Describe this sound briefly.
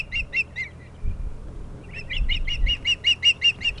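Osprey calling.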